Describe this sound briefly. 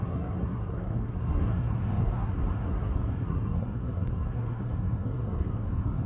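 Steady low drone of a ship's engine and machinery, with sea and wind noise over it and a few faint clicks.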